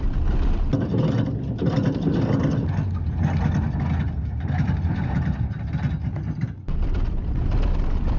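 Toyota pickup truck's engine revving hard at high throttle as its wheels spin in soft sand, trying to drive out of being stuck. The sound changes abruptly about six and a half seconds in.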